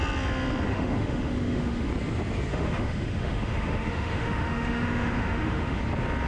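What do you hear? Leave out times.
Motorcycle engine heard from an onboard camera at track speed, with heavy wind rush on the microphone.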